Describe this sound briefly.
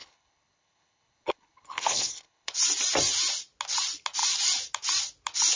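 Small RC truck's electric drive motor and gears whirring in short stop-start bursts.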